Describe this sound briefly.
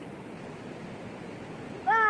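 Steady rush of flowing lake water, with a child's voice giving two short high calls.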